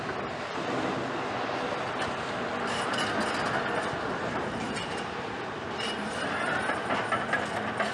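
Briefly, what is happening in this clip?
Cat 374F excavator's C15 diesel engine running under load as the machine slews and works its grab in brick rubble.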